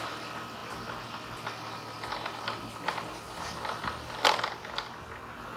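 A moving vehicle's steady low running drone, with scattered clicks and rattling knocks as it goes over the road; the loudest knock comes about four seconds in.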